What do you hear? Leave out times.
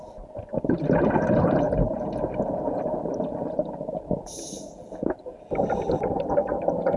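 Muffled underwater rumbling and bubbling with scattered clicks and knocks, heard through a waterproof camera housing, in two longer surges.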